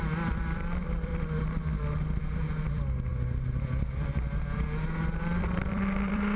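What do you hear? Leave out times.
Rotax Max 125cc single-cylinder two-stroke kart engine at racing speed, heard from on board.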